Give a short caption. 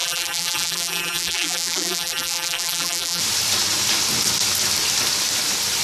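Sliced onions sizzling in hot mustard oil in a kadhai while being stirred and browned lightly, with a few sharp knocks of the spatula against the pan.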